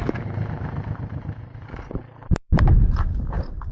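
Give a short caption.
V-twin cruiser motorcycles riding past.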